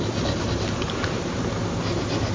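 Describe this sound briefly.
Pen writing on paper in a spiral notebook, faint and scratchy, over a steady low hum.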